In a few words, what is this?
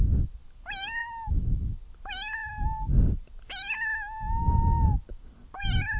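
cat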